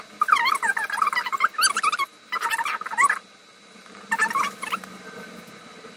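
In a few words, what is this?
squeaking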